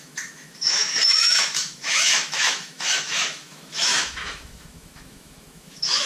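Cordless drill run in short trigger bursts, its motor whining up to speed each time, with a longer run near the end as it widens a hole.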